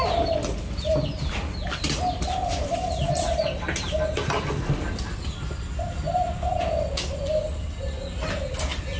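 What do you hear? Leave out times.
Doves cooing over and over in short, low, rising-and-falling calls, with scattered clicks and knocks.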